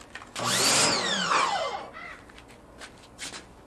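Pressure washer motor running briefly, starting about half a second in, its pitch falling as it winds down over about a second and a half. A few faint clicks follow.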